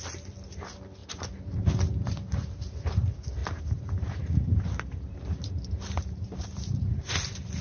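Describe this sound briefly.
Footsteps crunching irregularly through dry leaf litter and twigs.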